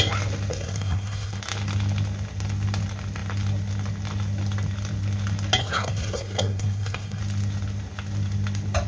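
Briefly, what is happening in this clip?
Slices of Chinese New Year cake sizzling as they pan-fry in oil in a wok, with a spatula now and then scraping and clicking against the wok as pieces are turned and lifted out.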